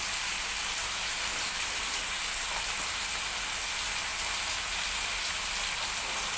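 A pan of cabbage sauce with vegetables and mackerel sizzling steadily over a gas flame. There is one faint tick near the end.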